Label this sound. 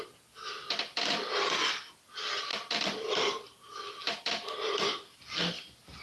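breathing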